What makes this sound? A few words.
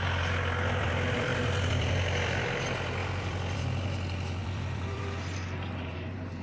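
engine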